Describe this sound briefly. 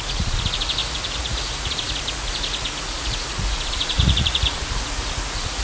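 Wind buffeting the microphone in uneven gusts, with short trills of rapid high chirps recurring several times over it.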